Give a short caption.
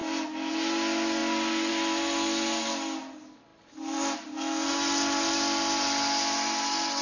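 Steam locomotive chime whistles blowing long blasts. The first whistle sounds several notes at once.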